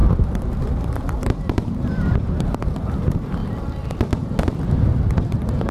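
Fireworks display: aerial shells and rising comets launching and bursting in quick succession, many sharp cracks over a continuous low rumble of booms.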